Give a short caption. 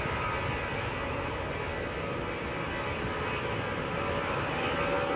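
Four CFM56 turbofans of an Airbus A340-300 at takeoff thrust during the takeoff roll: a steady jet rumble with thin whining tones above it.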